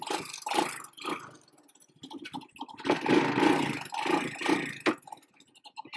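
Small engine of a ride-on bike running unevenly, its level dipping and swelling, with a few sharp knocks near the end.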